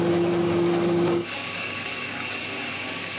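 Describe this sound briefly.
Microwave oven running.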